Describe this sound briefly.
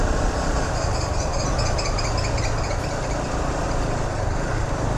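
Steady engine and road noise of a moving vehicle, heard from on board, holding an even level throughout.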